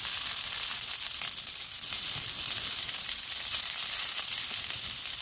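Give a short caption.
Battered oysters frying in oil in a non-stick pan.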